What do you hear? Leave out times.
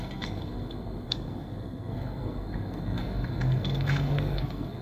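Plastic parts of a bootleg Cybertron Optimus Prime action figure clicking and rattling in the hands as its legs and truck-cab chest are moved and transformed: scattered small clicks and taps, a few in quick clusters.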